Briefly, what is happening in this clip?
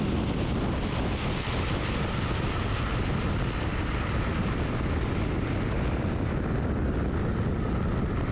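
Wind rushing and buffeting hard over an action camera's microphone as a drift trike speeds downhill, with the rumble of its wheels on the asphalt beneath.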